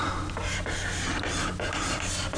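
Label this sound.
stylus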